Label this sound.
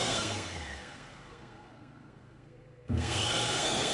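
hand dryer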